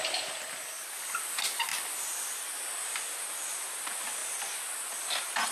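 Steady high-pitched insect drone, with a few sharp clicks and snaps scattered through it, the loudest about one and a half seconds in and two more near the end.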